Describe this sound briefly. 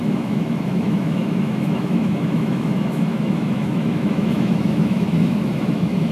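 Steady low rumble of a Shinkansen bullet train running at speed, heard inside the passenger cabin.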